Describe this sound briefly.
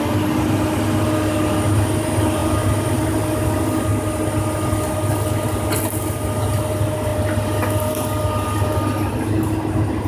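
Komatsu PC200 excavator's diesel engine revving up from idle and working hard under hydraulic load.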